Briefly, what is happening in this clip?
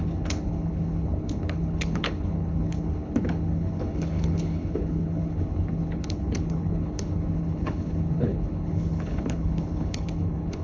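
Mahjong tiles clicking as they are drawn and discarded onto the table, a dozen or so sharp clicks at an irregular pace, over a steady low hum.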